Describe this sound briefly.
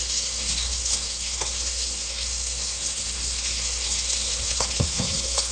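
Kitchen faucet running steadily into a stainless steel sink while soapy shoelaces are rubbed by hand under the stream.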